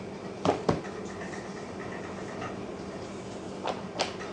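Handling of a cardboard box and printed notes: two short sharp rustles about a second in, then a few quick page flips of a bound notes volume near the end, over a steady low hum.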